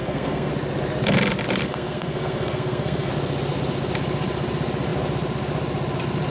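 Kymco Carry 125 scooter's 125 cc single-cylinder four-stroke engine running steadily, its firing heard as a rapid even pulse. A brief louder bump about a second in, followed by a few light clicks.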